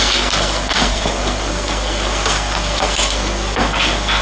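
Light, irregular clicks and taps of a replacement laptop LCD panel being handled and seated into the plastic screen lid.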